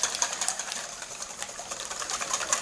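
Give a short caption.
Wire whisk beating eggs in a stainless-steel bowl: rapid, rhythmic clicking of the wires against the metal.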